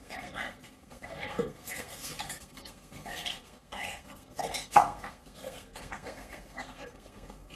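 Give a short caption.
Staffordshire Bull Terrier panting and nosing at the hopper of an iFetch automatic ball launcher, with scattered clicks and knocks of nose and teeth on the plastic.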